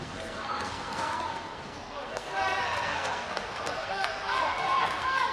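Sports hall background: indistinct voices mixed with short high-pitched squeaks, getting busier and louder about halfway through.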